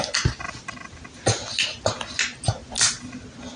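Small plastic toy pieces clicking and tapping as they are handled, a faint run of short, irregular clicks.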